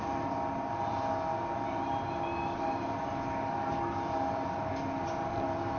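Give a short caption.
Electric tram running, heard on board: a steady whine of several tones over the rumble of wheels on the rails, with a few faint clicks.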